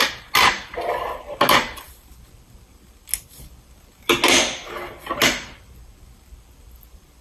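Steel suture instruments clicking and clacking: suture scissors and a needle driver handled and set down on a wooden table. There are sharp clicks in two short clusters, with a single click between them.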